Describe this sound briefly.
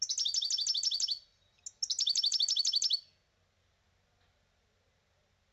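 European goldfinch singing. It starts with soft, scattered twittering notes.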